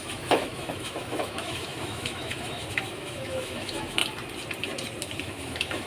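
Tempering spices (dried red chillies, mustard seeds, cumin, asafoetida) sizzling in hot oil in a small kadai, a steady hiss with scattered sharp pops and crackles.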